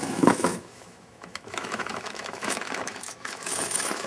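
Crinkling and rustling with small sharp clicks: a loud cluster in the first second, a short lull, then steady rustling through the rest.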